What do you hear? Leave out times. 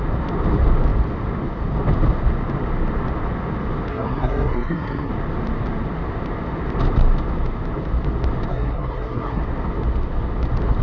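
Steady road and engine noise inside a moving car's cabin, tyres rolling over the asphalt at a steady speed. A few brief knocks stand out.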